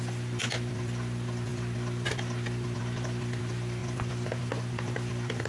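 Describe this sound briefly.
Scattered light plastic clicks from a Huawei P Smart's back cover being pressed along its edges and clipped shut.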